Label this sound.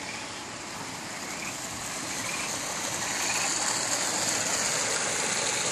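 waterfall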